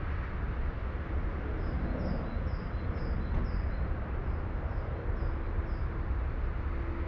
Diegem, near the Ring.
Diegem, proche du Ring.